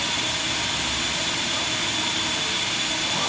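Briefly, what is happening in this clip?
Colex CNC cutting table running as its tool head cuts corrugated cardboard: a steady rush of machine noise with a high, steady whine.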